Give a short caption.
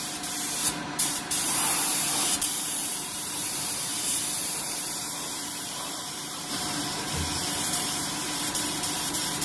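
DeVilbiss GTi Pro gravity-fed air spray gun hissing as it sprays 2-pack base coat paint, in long passes that stop and start.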